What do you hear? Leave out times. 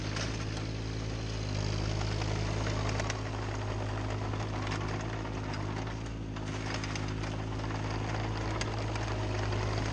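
Komatsu mini excavator's diesel engine running steadily.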